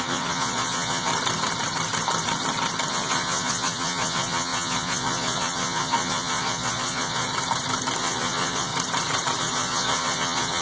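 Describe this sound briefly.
Small single-cylinder model steam engine running at speed: a fast, even mechanical clatter.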